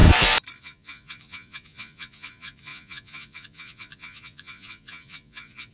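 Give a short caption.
A loud closing hit.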